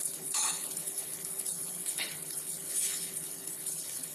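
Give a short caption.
Spatula stirring and scraping cooked daliya pulao in a nonstick pan.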